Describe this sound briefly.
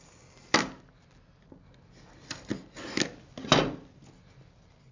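Utility knife blade drawn along a framing square across a thin strip of scrap pine, scoring it in repeated scraping strokes to break through the grain, with several sharp clicks.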